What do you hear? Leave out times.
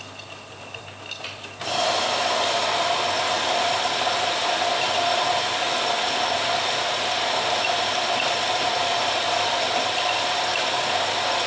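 AEG Lavamat 86760 washing machine taking in water.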